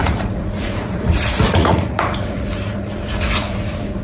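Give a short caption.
Small resealable plastic bags of clay crinkling and rustling as fingers handle them and press them into rows in a box, with scattered sharp clicks.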